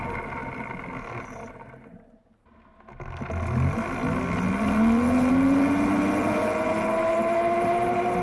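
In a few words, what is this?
electric go-kart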